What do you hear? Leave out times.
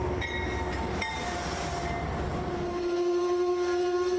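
A train rolling past with a low rumble.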